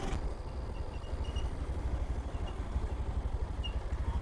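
Motorcycle running at road speed, a steady engine and wind rumble on the camera microphone, with a few faint short high chirps.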